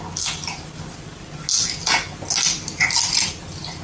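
About five short, wet mouth-and-hand sounds of eating raw octopus: chewing on its flesh and its slippery arms being pulled about in gloved hands.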